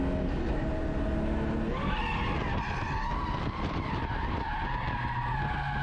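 A Holden VS Commodore's standard 3.8-litre V6 revs up hard under acceleration. About one and a half seconds in, the tyres break loose into a loud, wavering squeal as the car slides into a drift, and the engine keeps running under load beneath the squeal.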